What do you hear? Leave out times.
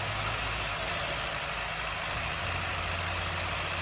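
Heavy machine engine running steadily under a continuous mechanical noise, its low drone shifting in pitch a few times.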